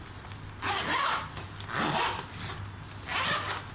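Zipper on a black fabric backpack pocket being pulled in three short strokes, about a second apart.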